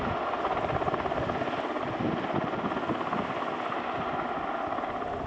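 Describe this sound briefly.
Sikorsky S-92 twin-turbine helicopter hovering low, its rotor and engines running steadily with a high turbine whine.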